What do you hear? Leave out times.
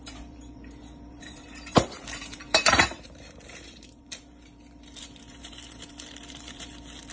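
Irregular sharp metal clicks and clinks of a locksmith's tools and lock hardware being handled at a door.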